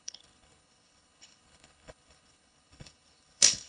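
A thin plastic pick-up stick snapped by hand: one loud, sharp crack near the end, after a faint click a moment in.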